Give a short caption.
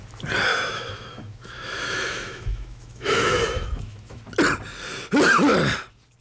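A man wolfing down ice cream, with a string of loud, breathy huffs and exhalations and mouth noises between mouthfuls.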